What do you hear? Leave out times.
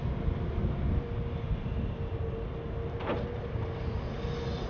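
Liebherr R950 SME crawler excavator's diesel engine and hydraulics working under load through a dig-and-load cycle, a continuous rumble with a steady whining tone.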